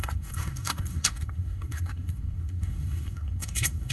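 Scattered light clicks and crinkles of an aluminium foil meal tray and its lid being handled, over a steady low hum.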